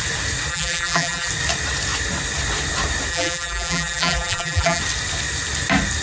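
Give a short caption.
Minced meat sizzling faintly in hot oil in a nonstick pan, while a wooden spatula knocks and scrapes against the pan several times as the meat is spread out.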